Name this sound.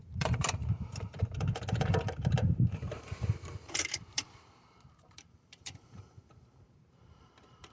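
cordless driver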